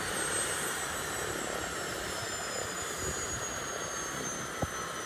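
Bell 206 LongRanger helicopter winding down after shut-down: the turbine's whine slowly falls in pitch over the steady rush of the slowing main rotor. A single sharp click sounds near the end.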